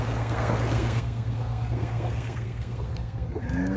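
Steady noise of sea surf and wind on the microphone, heavier for about the first second before dropping off abruptly. A short voiced hum near the end.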